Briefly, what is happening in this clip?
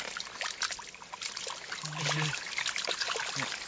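Shallow water trickling and splashing in small, irregular bursts.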